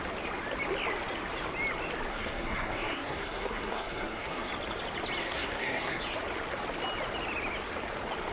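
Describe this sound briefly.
Steady rush of running water like a stream.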